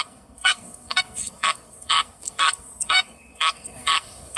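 Makro Multi Kruzer metal detector in four-tone mode at 5 kHz, giving short, sparky beeps about twice a second as the coil is swept back and forth over a dime buried about 10 inches deep.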